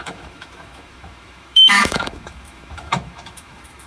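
Fire alarm horns sound in one short buzzy blast of about half a second, then cut off abruptly. The system goes off only briefly after the pull station is pulled instead of staying in alarm.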